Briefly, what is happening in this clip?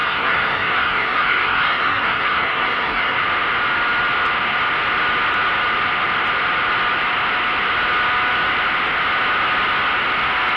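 Model airplane's motor and propeller running steadily with a high whine, heard from the onboard camera over loud wind rush.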